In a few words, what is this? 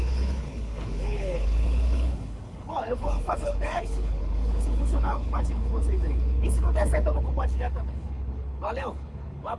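vehicle engine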